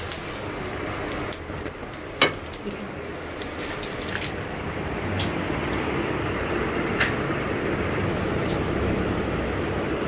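Hot oil sizzling steadily as batter-coated spinach-leaf pakoras deep-fry in a wok, with a few sharp pops.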